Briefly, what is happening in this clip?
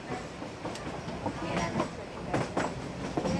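Narrow-gauge railway carriage running along the track, heard from inside the open-sided car: the wheels clatter on the rails with irregular sharp knocks over a steady rumble.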